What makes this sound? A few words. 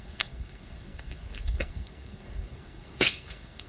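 campfire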